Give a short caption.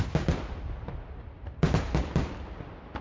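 Professional fireworks display.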